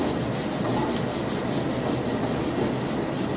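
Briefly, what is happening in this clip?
Eraser rubbing back and forth across a whiteboard in quick, even strokes, wiping off marker writing.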